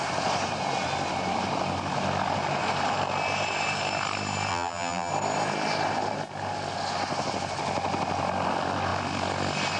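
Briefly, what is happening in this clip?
Mil Mi-2 helicopter flying low passes: the whine of its twin turboshaft engines over the steady beat of the main rotor.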